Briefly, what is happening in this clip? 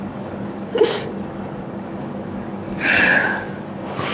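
A woman crying: a few short sobbing breaths and sniffs, with a couple of brief whimpers.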